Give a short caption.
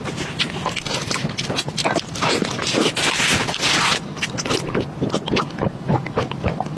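Close-miked eating of saucy braised pork belly.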